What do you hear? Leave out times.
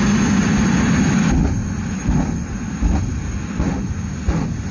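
General Electric J-85-17 turbojet in a 1940 Ford pickup, running loudly with a steady rush and a high whine that rises slowly.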